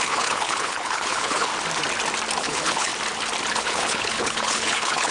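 A dense crowd of fish thrashing at the water's surface: continuous splashing water made up of many small, quick splashes.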